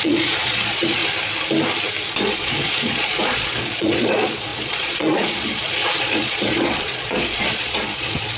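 Onion and tomato paste frying in oil in a kadai, sizzling steadily while a slotted spatula stirs it, with irregular scrapes and knocks of the spatula against the pan.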